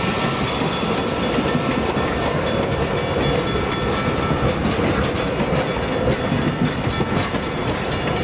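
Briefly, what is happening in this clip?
Napa Valley Wine Train passenger cars rolling past a grade crossing, their wheels running steadily on the rails, while the crossing signal's bell rings continuously.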